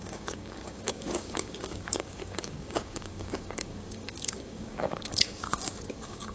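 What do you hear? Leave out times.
Close-miked chewing of KFC French fries, with scattered crisp crunches and small wet mouth clicks.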